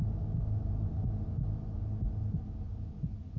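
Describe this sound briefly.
Sound-designed heartbeat effect.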